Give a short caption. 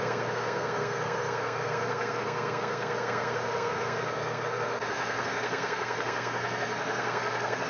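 Urschel Model J slicer-dicer with a 5 hp motor, running steadily with a loud, even mechanical hum and whir.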